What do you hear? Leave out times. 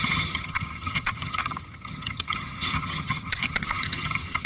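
Snowboard sliding and carving down packed snow: a rough, uneven scraping of the board's base and edges on the snow, mixed with wind on the microphone and many sharp clicks and knocks.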